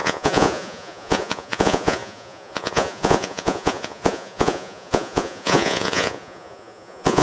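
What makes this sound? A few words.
firework battery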